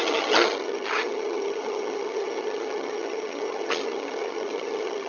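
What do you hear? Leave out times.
F&G spiral binding machine running with a steady motor hum.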